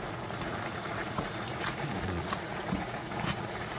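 Oven-roasted cherry tomatoes in hot oil and feta being crushed under an oven-mitted hand in a baking pan: soft squishing with a few short, sharp pops as the tomatoes burst.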